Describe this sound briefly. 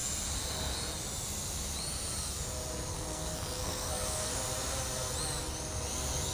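Toy quadcopter's small motors and propellers whining in flight, the high pitch wavering up and down as the throttle changes, over a low rumble of wind on the microphone.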